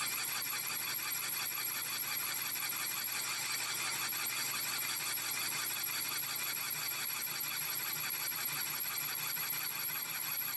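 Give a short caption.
Metal lathe turning the face of a large steel clutch hub.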